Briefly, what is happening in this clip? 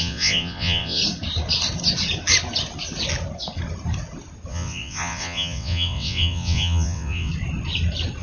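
Yellow bittern chicks calling from the nest, faint runs of rapid chirps, with three short lower calls. A steady high-pitched whine and a low rumble sit underneath.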